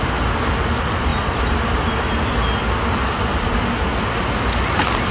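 Steady buzzing hum of a package of honey bees clustered in a screened shipping box. A few faint clicks near the end.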